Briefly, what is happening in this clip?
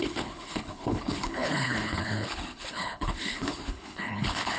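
Cardboard shipping box being opened and handled: flaps scraping and bending, irregular rustling of cardboard and plastic wrap, with scattered knocks as the contents are touched.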